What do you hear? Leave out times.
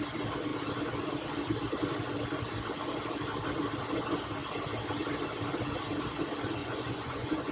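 Countertop blender motor running at a steady speed, blending a frozen shake of ice, ice cream and oat milk. It hums evenly with one constant low tone and no change in pitch.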